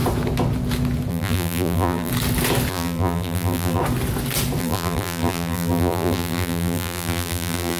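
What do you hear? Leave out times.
Plastic shrink wrap being picked at and peeled off a cardboard record box set.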